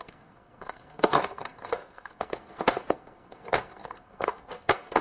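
Hard plastic of a mixer grinder's base plate and housing clicking, knocking and scraping as it is handled and fitted together: irregular sharp clicks and short scrapes.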